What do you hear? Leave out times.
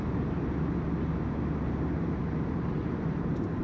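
Airbus A320 cabin noise in cruise: the steady roar of engines and airflow.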